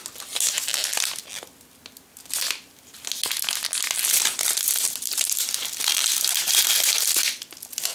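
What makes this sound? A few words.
plastic wrapper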